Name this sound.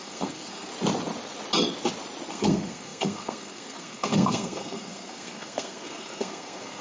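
fruit bunches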